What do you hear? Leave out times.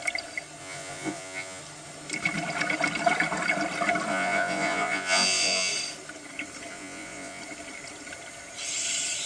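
Scuba regulator breathing heard underwater.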